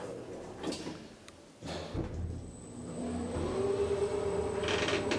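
Lift car's stainless-steel sliding inner doors running closed, with a low thud about one and a half seconds in. The lift then sets off: a faint high whine comes in, and a steady motor hum swells and holds as the car travels.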